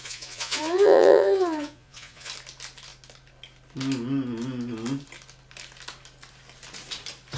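Snack-bar wrapper crinkling in the hands, with a toddler's high wordless call that rises and falls about a second in, a lower wavering hum of a man's voice about four seconds in, and a single thump near the end.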